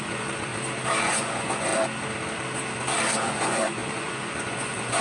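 A power tool motor running steadily, with a louder, rougher stretch about a second long roughly every two seconds as it works the wood.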